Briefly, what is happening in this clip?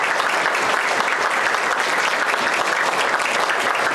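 Large outdoor crowd applauding steadily.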